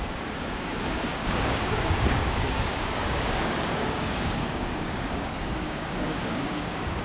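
Ocean surf and wind, a steady rushing noise that swells briefly about one and a half to two and a half seconds in.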